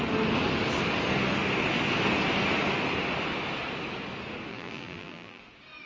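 A steady rushing noise, like surf, that fades out gradually over the last three seconds.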